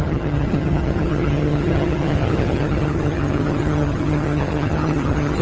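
4x4 jeep running steadily while climbing a rough, stony mountain jeep track, heard from on board: a steady engine hum over a heavy low rumble.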